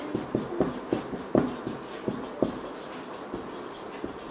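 Marker pen writing on a whiteboard: a run of short, irregular strokes and taps of the tip, busiest in the first two and a half seconds and sparser after.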